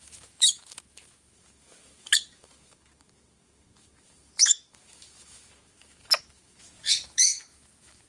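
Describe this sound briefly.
Pet lovebirds chirping: short, sharp high-pitched calls at irregular gaps, some in quick clusters.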